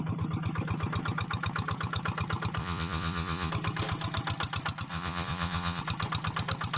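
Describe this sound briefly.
Kubota RD 85 single-cylinder diesel engine of a Quick G1000 Boxer two-wheel hand tractor, running steadily with rapid, even firing pulses while it pulls a moldboard plough through dry field soil.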